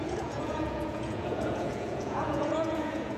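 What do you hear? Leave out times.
Badminton doubles play in a large indoor hall: rackets striking the shuttlecock and players' feet on the court, with voices running throughout.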